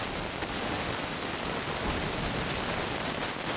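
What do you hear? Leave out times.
Steady, even outdoor hiss.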